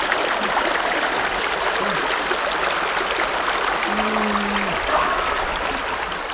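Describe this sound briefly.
Shallow rocky stream rushing over stones, a steady water noise with a few faint short pitched sounds on top.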